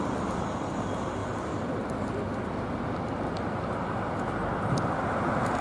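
Steady low rumble of outdoor town-street noise, with traffic going by.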